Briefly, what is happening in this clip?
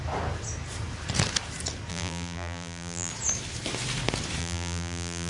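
Outdoor ambience: short, high bird chirps several times over a steady low hum, with a few brief knocks.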